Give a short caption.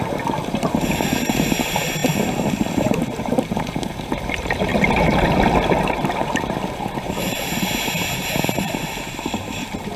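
Scuba diver breathing through a regulator, heard underwater: a hissing inhale.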